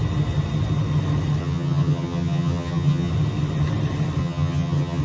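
A steady low machine hum with no distinct events, the room's background noise.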